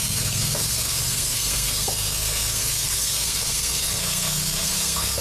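Pieces of salem fish frying in oil in a pan: a steady, quiet sizzle, with a few faint clicks of a spatula against the pan.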